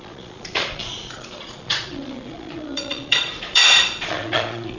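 A metal fork clinking and scraping on a ceramic plate several times, the loudest clatter about four seconds in. Between the clinks come two short wordless voice sounds from someone tasting the food.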